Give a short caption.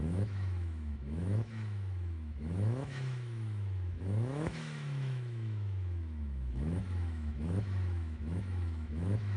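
Dacia Logan's 1.8 20-valve engine, stationary and running through a Turboworks exhaust.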